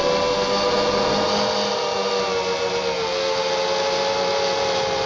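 A faint steady hum made of several whining tones, a couple of which drift slightly in pitch partway through.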